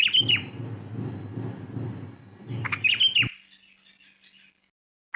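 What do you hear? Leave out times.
A bird chirping.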